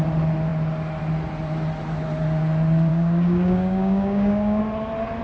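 A road vehicle's engine pulling away, its note rising slowly and steadily in pitch over several seconds, over the low rumble of passing traffic.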